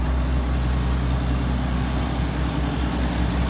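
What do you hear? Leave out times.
Diesel railcar train pulling out of a station. Its diesel engines run steadily.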